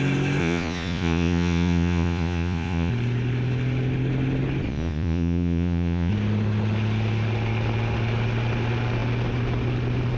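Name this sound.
diesel engine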